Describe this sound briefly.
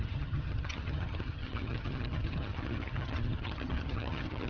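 Mountain bike rolling along a dirt and gravel singletrack: tyres crunching over the trail surface with many small clicks and rattles from the bike, and wind buffeting the camera microphone as a low rumble.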